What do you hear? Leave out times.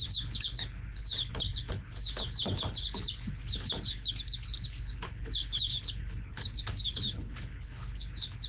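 A small flock of baby chicks peeping.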